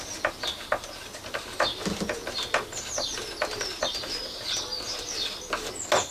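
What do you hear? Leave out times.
Irregular plastic clicks and knocks from handling and unscrewing an upright vacuum cleaner's brush-roll housing.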